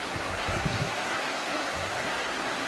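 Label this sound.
waterfall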